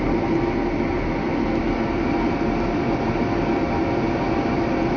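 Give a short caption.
F-16 fighter's jet engine heard from inside the cockpit while the jet taxis and lines up on the runway: a steady whine over a rumble.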